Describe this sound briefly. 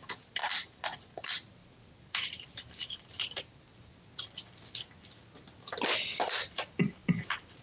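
African grey parrot's beak working at a toy credit card and its cover, pulling and tearing at it: irregular sharp clicks and short scratchy rasps, scattered with gaps of near silence between them.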